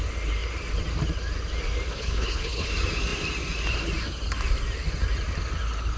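Outdoor ambience with wind rumbling on the microphone and faint, wavering high calls in the background.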